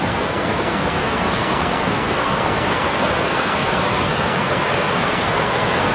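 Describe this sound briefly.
Fast mountain creek rushing over rocks.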